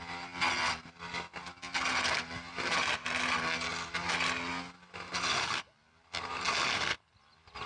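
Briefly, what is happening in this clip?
Small electric grass cutter with its motor in the head, running with a low hum while its spinning blade scrapes and chops through leafy weeds. The sound comes in bursts, broken by several short silent gaps.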